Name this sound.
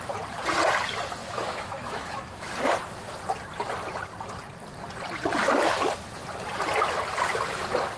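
water lapping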